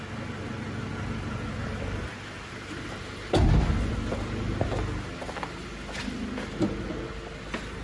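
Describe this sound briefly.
Doors of a 1998 Honda StepWgn minivan being shut.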